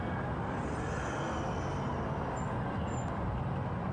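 Steady, loud road traffic: cars and vans running past in dense city traffic.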